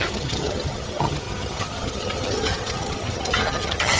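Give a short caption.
Abalone and turban-shell skewers sizzling on a flat-top griddle, with a few short scrapes and clinks of a metal spatula on the steel plate.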